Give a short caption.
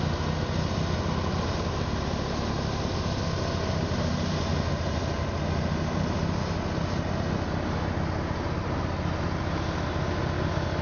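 Vohl VL-350 loader-mounted snow blower running and throwing snow, its 350 hp John Deere diesel driving the impeller, together with the CAT 950E wheel loader's diesel engine. A steady, heavy drone with a rushing hiss of blown snow over it.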